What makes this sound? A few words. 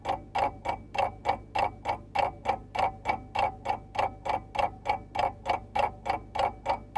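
ticking clock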